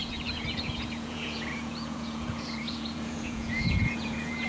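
Small birds chirping with short high calls and a few brief steady whistles, over the steady buzz of a fly close by. A brief low bump comes about four seconds in.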